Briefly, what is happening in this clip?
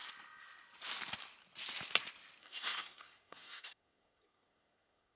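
Boots crunching through snow on the forest floor.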